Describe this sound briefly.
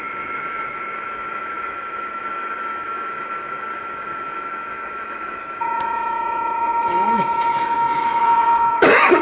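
Audio from a Kenwood R-2000 shortwave receiver tuned near 7 MHz: band hiss carrying several steady digital-mode data tones at once.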